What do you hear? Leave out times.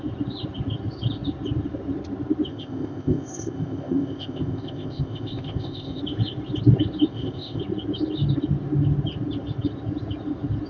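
Small birds chirping in quick, scattered bursts over a steady low rumble.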